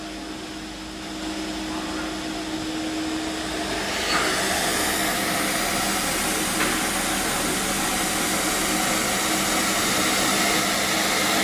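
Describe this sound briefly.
Semi-automatic squeegee sharpener running: its grinding-wheel motor and dust-extraction suction give a steady whirring hiss over a steady hum as the grinding head travels along the polyurethane squeegee blade.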